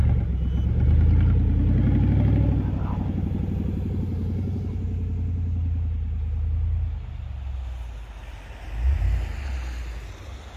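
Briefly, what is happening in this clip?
Full-size Z71 pickup truck's engine running and revving as it pushes snow with a front-mounted plow.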